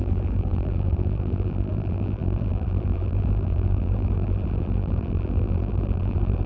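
Diesel-electric locomotive running light at low speed, its diesel engine giving a steady low rumble that grows slightly louder as it approaches.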